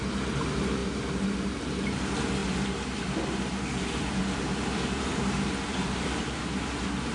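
Steady low mechanical hum, like a motor or engine running, over a noisy background with no distinct events.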